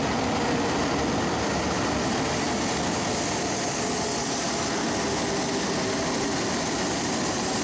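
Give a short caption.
Tohoku Shinkansen E2 series bullet train pulling slowly into the platform, making a steady running noise.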